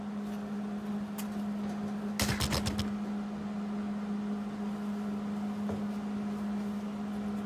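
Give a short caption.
Wire-feed welding arc crackling and sizzling in three runs.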